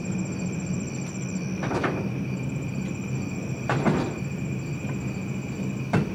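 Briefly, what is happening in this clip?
Fenelon Place Elevator funicular car running on its steep track with a steady low rumble and three sharp knocks.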